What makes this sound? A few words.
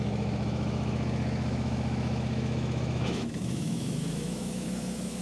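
bandsaw mill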